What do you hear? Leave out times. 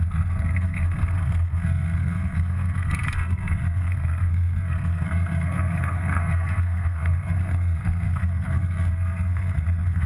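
Steady low rumble of wind and tyre noise from a bicycle in motion, heard on an action camera riding along with it.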